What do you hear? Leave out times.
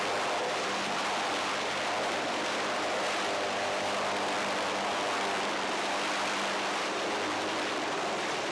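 UH-1Y Venom helicopter hovering close to the ground: the whine of its twin turboshaft engines over the rush of its four-blade main rotor, loud and steady.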